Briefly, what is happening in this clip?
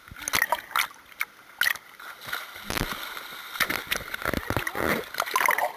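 Pool water splashing and sloshing around a camera bobbing at the surface and dipping under it.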